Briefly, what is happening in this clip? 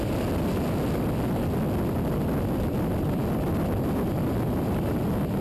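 Loud, steady rush of wind and road noise on a camera mounted on the nose of a Porsche 911 Turbo lapping a track at speed, with the air blast overloading the microphone.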